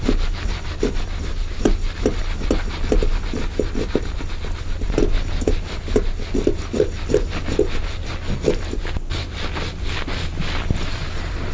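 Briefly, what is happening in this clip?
A wire head massager and fingertips rubbing and scratching through a mannequin's wig hair close to the microphone: many small crackles.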